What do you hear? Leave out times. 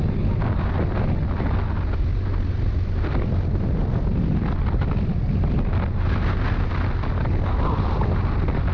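Loud, steady wind buffeting the microphone of a motorcycle cruising at highway speed, about 70 km/h, with the engine's steady low drone underneath.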